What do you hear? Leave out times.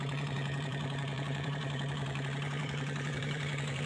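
A fishing boat's engine running steadily while the boat is under way, a constant low drone, with water rushing past the hull.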